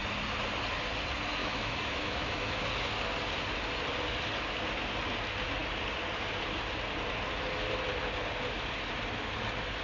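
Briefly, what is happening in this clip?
Model train running along the layout's track, a steady rolling whir and hiss.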